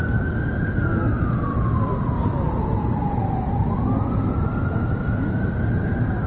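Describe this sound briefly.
Emergency vehicle siren sounding a slow wail.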